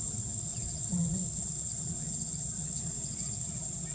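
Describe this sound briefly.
Insects in the forest keep up a steady, high-pitched drone. Underneath is a low, shifting background with a few short low sounds, which may be faint distant voices.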